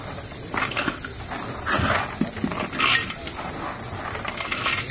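Chickpeas poured and dropped by the handful from a steel basin into a large pot, pattering and clattering in about four short bursts over a steady hiss.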